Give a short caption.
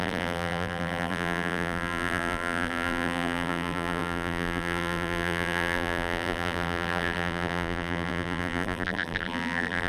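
Racing kart's two-stroke engine heard on board at full race pace. The revs climb steadily on the straights and drop sharply into the corners, over and over.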